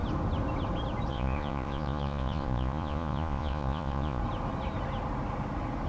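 Distant diesel locomotive running with a steady drone as it approaches. A bird calls over it in quick, repeated high falling chirps that stop about four and a half seconds in.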